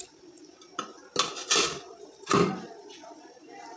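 Aluminium cookware clinking and knocking as a lid is handled and set onto a pan: four short metallic knocks over about two seconds, the last the loudest.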